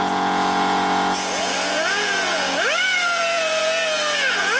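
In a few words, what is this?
air grinder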